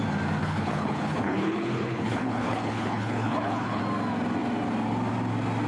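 Monster truck engine running loud at high revs, its pitch swelling up and down with the throttle in a couple of rises, with steadier running in between.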